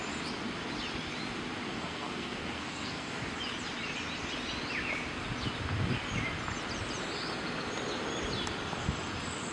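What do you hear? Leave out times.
Outdoor ambience of birds chirping here and there over a steady background hiss, with a few low thumps.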